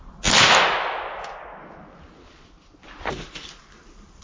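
A single gunshot that echoes and fades over about a second and a half, followed by a few faint clicks and a second sharp shot right at the end.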